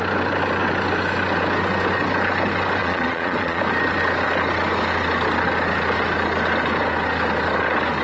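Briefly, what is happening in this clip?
Truck-mounted borewell drilling rig running steadily, its engine and air compressor blowing muddy water up out of the borehole in a spray.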